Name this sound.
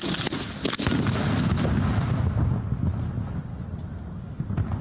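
firecracker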